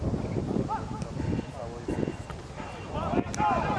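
Short calls and shouts of voices on an outdoor football pitch, too far off to make out, with a burst of several calls near the end; wind rumbles on the microphone throughout.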